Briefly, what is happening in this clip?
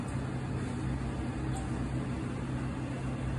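Steady low machine hum.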